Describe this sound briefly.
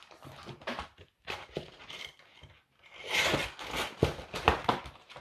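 Packaging of a diamond painting kit being unwrapped by hand.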